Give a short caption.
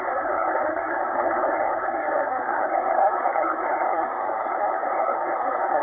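Tecsun H-501X shortwave receiver in upper sideband playing a weak NAVTEX data signal buried in steady static that is cut off above about 2 kHz. The signal is too weak to decode.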